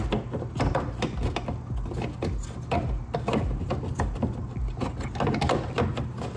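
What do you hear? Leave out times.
Irregular plastic clicks, knocks and rattles as a side marker's black plastic backing piece is worked loose by hand from the fender's marker opening.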